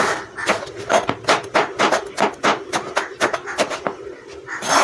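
Kitchen knife chopping eggplant into cubes on a plastic cutting board: quick, sharp taps of the blade hitting the board, about three or four a second, spacing out near the end. A faint steady hum sits underneath.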